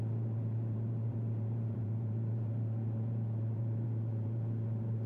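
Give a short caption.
Cabin noise inside a Pilatus PC-12 in flight: its single Pratt & Whitney PT6A turboprop and propeller make a steady drone with a strong low hum, over a constant rush of air.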